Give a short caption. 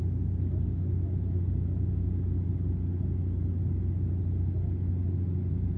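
Steady drone of a turboprop airliner in cruise, heard inside the cabin: a strong, even low hum from the propellers and engines under a wash of airflow noise.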